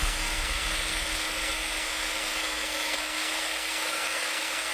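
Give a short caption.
Electric blender running with a steady whirring motor hum.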